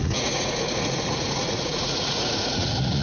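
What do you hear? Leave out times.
Heard from inside a car in a heavy downpour: the engine's low hum under a steady hiss of rain and wet-road noise.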